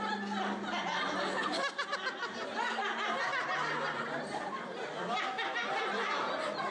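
A group of people laughing and talking over one another, with a burst of quick laughter about two seconds in.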